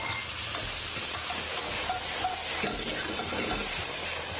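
Strips of winter melon sizzling steadily in a hot, oiled wok as they are stir-fried.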